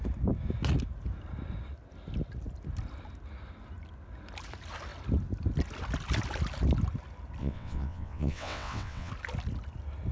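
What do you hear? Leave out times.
Water sloshing and splashing as a large blue catfish is held at the surface and let go, its body and tail stirring the water in several splashes, with a steady low rumble underneath.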